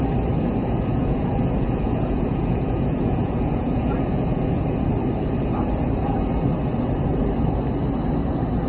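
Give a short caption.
Steady in-flight cabin noise of an Airbus A320neo during its descent: a low, even rumble of airflow and its Pratt & Whitney PW1100G geared turbofan engines, heard from inside the cabin, with a faint high steady whine above it.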